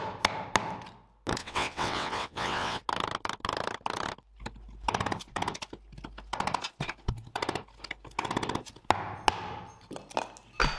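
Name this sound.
power tool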